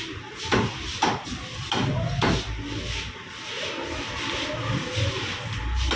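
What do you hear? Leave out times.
Heavy butcher's knife chopping raw chicken into small pieces on a chopping block.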